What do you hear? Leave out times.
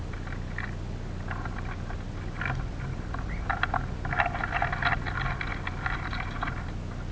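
Small finches pecking and scrabbling in a tray of black sunflower seeds: irregular runs of quick, faint clicks and crackles.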